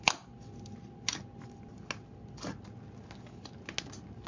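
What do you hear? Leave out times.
Fingers poking and pressing thick slime in a plastic jar, making sharp, irregular pops and clicks.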